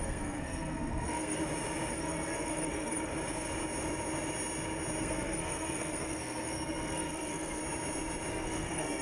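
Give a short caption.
Loud, steady aircraft turbine noise on an airfield ramp.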